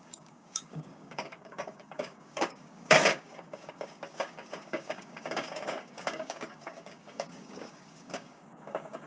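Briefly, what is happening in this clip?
Scrap metal parts being handled and taken apart by hand: an irregular string of clinks, taps and knocks.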